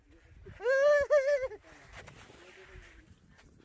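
A person lets out a loud, high-pitched wordless shout lasting about a second while sliding down a snow slope. It is followed by a fainter rushing scrape of snow.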